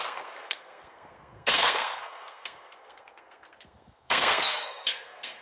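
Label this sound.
pistol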